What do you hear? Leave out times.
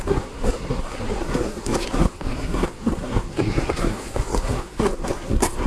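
Close-miked crunching of soft freezer frost, chewed and scooped with a metal spoon: a dense, steady run of crisp crackles.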